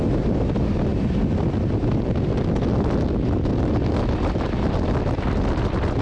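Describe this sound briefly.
Steady wind buffeting the microphone over the low rumble of an Indian Railways Rajdhani Express coach running at about 130 km/h, heard from its open door.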